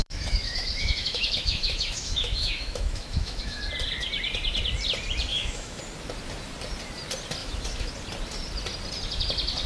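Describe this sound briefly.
Songbirds singing in short repeated phrases over a steady low rumble.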